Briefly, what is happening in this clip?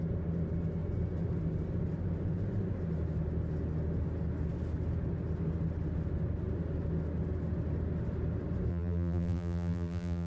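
Steady low drone of a car driving at speed, heard from inside the cabin: engine hum and tyre noise on the road.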